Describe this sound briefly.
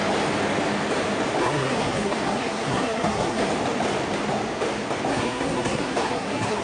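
Electric-locomotive-hauled passenger train pulling in alongside the platform.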